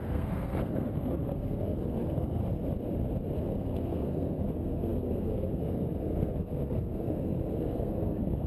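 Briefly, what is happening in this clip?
Small motorcycle taxi running steadily along a rough dirt road, its engine noise mixed with a dense rush of road and wind noise.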